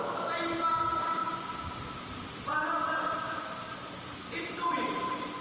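A man's voice chanting into a microphone in long, held, sliding notes, in three phrases of one to two seconds with short breaks between them.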